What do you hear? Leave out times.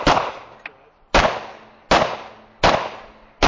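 Glock 17 9mm pistol firing eight shots.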